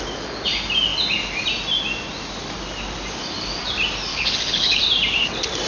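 Short high-pitched chirping calls in quick stepped phrases, in two bursts, over faint background hiss.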